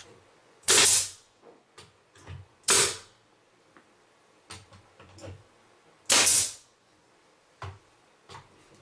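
Pneumatic stapler firing three times, each shot a sharp crack with a short hiss of air as it drives a staple into a wooden strip on the cabinet door. The shots come about two and then three and a half seconds apart, with light knocks and handling clicks between them.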